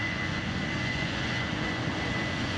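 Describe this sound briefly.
Boeing 767-300 airliner's twin turbofan engines spooling up to takeoff thrust for a takeoff roll.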